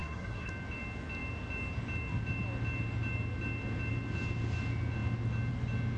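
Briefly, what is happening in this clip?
A train passing close by: a deep engine drone and the rumble of wheels on rail.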